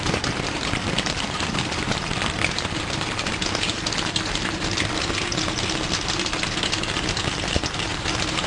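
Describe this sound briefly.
Water pouring from a glass-disc waterfall tap into a stainless steel sink, a steady rushing splash.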